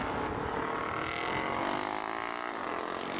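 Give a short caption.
Racing motorcycle engines running hard and passing by, their pitch rising and falling.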